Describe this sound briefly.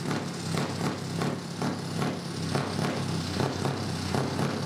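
Scania R500 V8 diesel tractor unit running at low speed, its engine note swelling and falling repeatedly as the throttle is worked.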